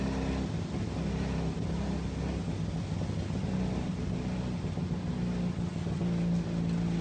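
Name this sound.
tuk-tuk engine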